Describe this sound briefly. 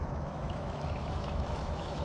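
Shallow creek water trickling steadily.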